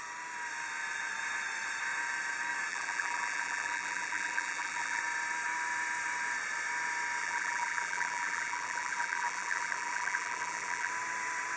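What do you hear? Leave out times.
Instyler rotating-barrel hair styler's motor running with a steady whine as the barrel spins through a section of hair.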